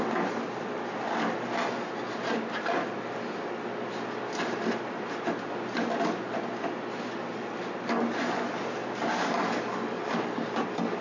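Scattered knocks, clinks and scrapes as a foil muffin pan and the wire rack are handled inside a countertop air fryer oven, over a steady low hum.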